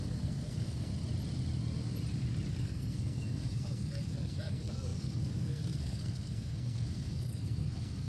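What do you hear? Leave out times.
Many motorcycle engines running at low speed together as a column of motorcycles rolls past, making a steady low drone with no break.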